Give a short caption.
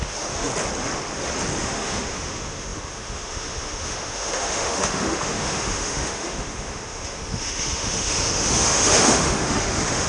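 Sea waves washing against a rocky shore, with wind buffeting the microphone.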